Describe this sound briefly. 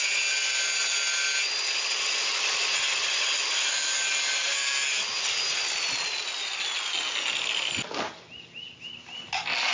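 Suhner angle grinder with a thin cut-off wheel cutting through the gates of a freshly cast iron plow: a steady high whine with several brief dips.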